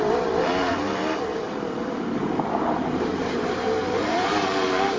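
Toyan FS-L200 two-cylinder four-stroke nitro engine in an RC truck, its pitch rising and falling as the throttle is worked while the truck drives off. The engine is still being run in, on about its fourth tank of fuel.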